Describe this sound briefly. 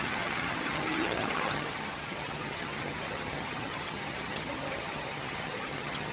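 Heavy rain falling steadily on wet paving.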